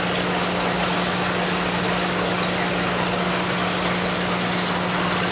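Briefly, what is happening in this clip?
Aquarium filter running: a steady rush of moving water with faint bubbling pops, over a steady low hum.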